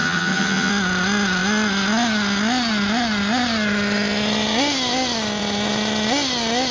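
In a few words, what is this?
RC nitro engine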